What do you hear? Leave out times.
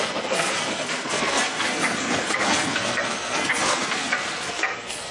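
Automated apple bagging line, a NEWTEC weigher feeding an Automated Packaging Systems SPrint Revolution pouch bagger, running: continuous mechanical clatter full of sharp clicks and short hisses, with a brief high tone repeating through it.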